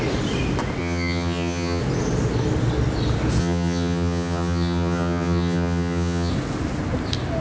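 Steady low outdoor background rumble, with a few short, faint high chirps about half a second to one and a half seconds in and an occasional faint click.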